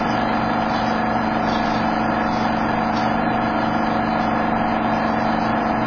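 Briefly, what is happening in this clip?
A steady, even hum with a hiss over it, unchanging throughout.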